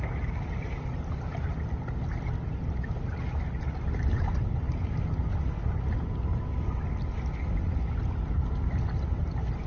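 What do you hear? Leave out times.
Steady outdoor ambience at a river's edge: a low, fluctuating rumble of wind on the microphone, with river water trickling and lapping at the shore.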